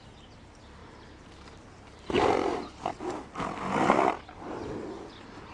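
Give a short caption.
A Friesian horse getting up from rolling in the sand.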